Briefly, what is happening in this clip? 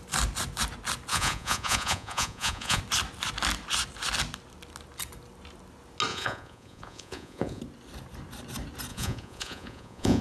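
A kitchen knife sawing back and forth through tough pomegranate rind in several short bouts of quick strokes, with the blade now and then knocking sharply on a wooden cutting board.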